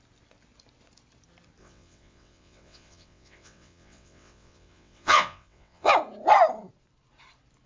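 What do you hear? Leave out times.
Schnauzer barking.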